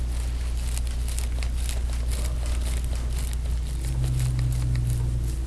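Oiled hand kneading bare skin in a deep-tissue massage, giving many small sticky crackles and ticks over a steady low hum. About three and a half seconds in, a low steady drone joins for about a second and a half.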